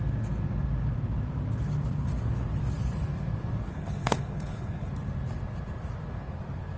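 A smartphone and a corrugated-cardboard stand handled on a tabletop, with a single sharp click about four seconds in, over a steady low background hum and a faint high whine.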